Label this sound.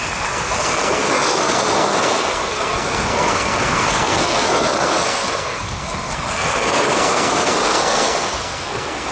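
waves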